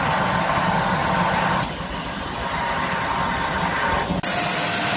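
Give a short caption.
GWR Castle Class four-cylinder 4-6-0 steam locomotive No. 5043 arriving at a station.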